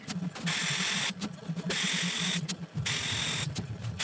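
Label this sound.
sandblaster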